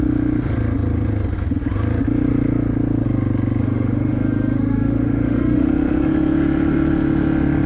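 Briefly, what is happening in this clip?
Yamaha TT-R230 dirt bike's single-cylinder four-stroke engine running under throttle while being ridden.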